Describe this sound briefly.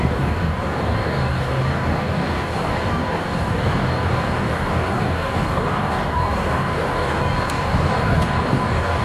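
Canadian Pacific SD40-2 diesel locomotive, with its EMD 16-cylinder 645 engine, running as it leads a short yard transfer past, getting louder as it comes closer.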